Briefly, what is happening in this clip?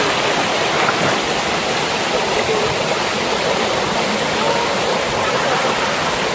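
Rushing water of a waterfall and its rocky stream.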